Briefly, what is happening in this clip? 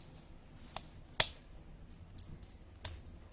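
Plastic parts of a Bandai Digimon Frontier Beetlemon transforming figure being bent and turned by hand: scattered light clicks and handling rustle.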